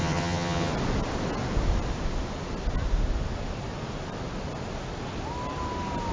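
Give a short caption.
Ocean surf washing in a steady hiss.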